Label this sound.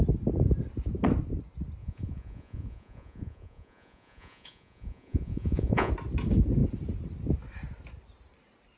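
wind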